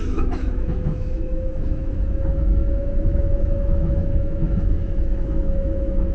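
Docklands Light Railway train running, heard from inside the front of the car: a steady electric motor whine that rises slightly in pitch over the first few seconds and then holds, over a low rumble of wheels on the track. A short clack right at the start.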